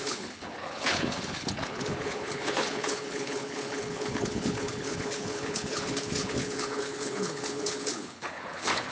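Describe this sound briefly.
Chain-link (jali) fence weaving machine running: a steady motor hum with fast, even clatter.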